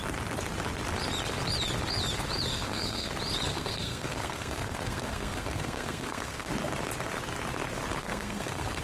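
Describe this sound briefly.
Steady rain pattering on the ground and surfaces, a dense hiss of small drop ticks.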